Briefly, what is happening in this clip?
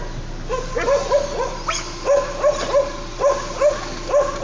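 Stray dog barking over and over.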